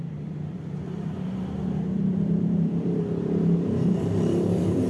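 A motor vehicle engine running close by, steadily growing louder over the first few seconds and then holding loud.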